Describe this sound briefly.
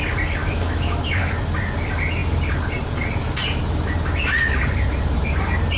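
Budgerigar (parakeet) warbling in a long, unbroken run of chattering chirps, clicks and scratchy notes.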